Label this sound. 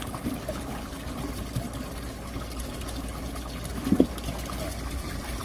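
flowing water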